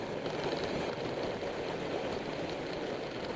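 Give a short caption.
Steady rush of wind over the microphone of a camera mounted on a motorcycle riding at speed, with the bike's engine and tyre noise blended underneath.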